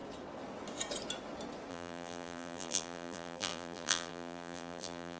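Scattered light metallic clicks and taps, about half a dozen over a few seconds, as the fan clips and fan are worked loose from a Noctua NH-U14S tower CPU cooler's fins. A faint steady hiss runs beneath.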